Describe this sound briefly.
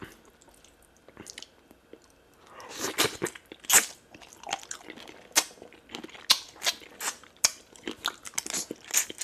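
Close-up eating of tilapia fish in pepper soup by hand: wet mouth sounds of biting and chewing.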